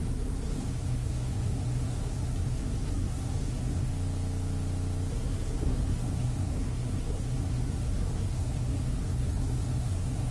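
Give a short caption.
Steady low electrical hum with tape hiss and no program sound: the silent audio track of an analogue videotape transfer.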